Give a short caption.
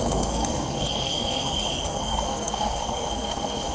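Titan live-steam model engine running steadily: a light mechanical ticking from its moving parts over an even hiss.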